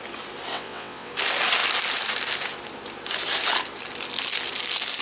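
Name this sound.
plastic wrap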